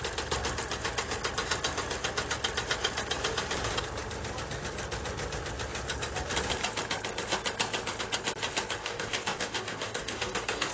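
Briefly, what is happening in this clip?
Wooden ice cream stick cutting machine running, its cutter making a rapid, even clatter over a steady electric motor hum. The low hum shifts abruptly a few times.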